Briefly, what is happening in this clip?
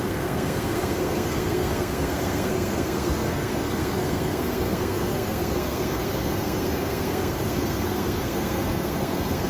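Heavy floodwater rushing down a dam spillway with all its crest gates open and crashing into the river below: a loud, steady rush of water.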